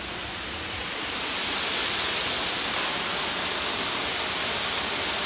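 Waterfall's falling water giving a steady rushing hiss, growing slightly louder about one and a half seconds in.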